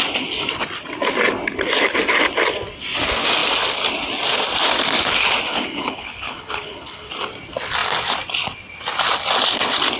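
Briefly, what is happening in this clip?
Fresh leaves being stuffed and pressed by hand into a cut-open plastic bottle, with irregular rustling and crunching and scattered sharp clicks. They form the top layer of an improvised bottle water filter, there to catch the coarsest dirt.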